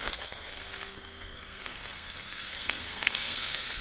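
Beef burger patty sizzling in a hot, dry frying pan with no oil, growing louder near the end, with a couple of light clicks about three seconds in.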